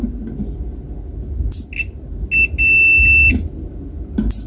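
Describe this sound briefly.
Multimeter continuity beeper sounding as the test probes touch the electric kettle's base contacts, signalling a closed circuit.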